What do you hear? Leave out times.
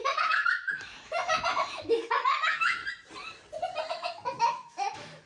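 People laughing, in several bursts.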